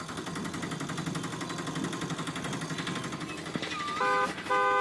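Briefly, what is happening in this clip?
Steady truck engine running.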